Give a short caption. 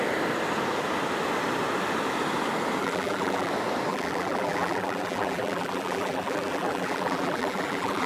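Shallow, rocky river rushing over stones: a steady, even rush of water.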